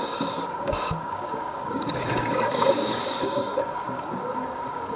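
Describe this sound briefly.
Scuba diver breathing through a regulator underwater.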